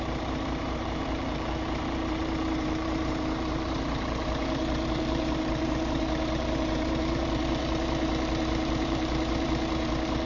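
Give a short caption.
Scania R tractor unit's engine idling steadily, a low even hum with a constant whine over it.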